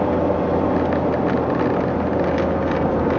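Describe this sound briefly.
Inside a moving car's cabin: steady engine hum with road and tyre noise. The engine note drifts slowly up and down, with a few faint ticks along the way.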